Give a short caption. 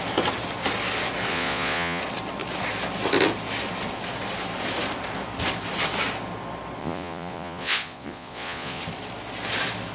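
Plastic packing material, air pillows and bubble wrap, crinkling and crackling as it is handled and squeezed, with a few sharper cracks.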